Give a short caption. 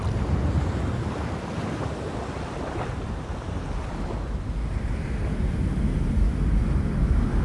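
Sea surf: waves breaking and washing in a steady rush with a deep rumble.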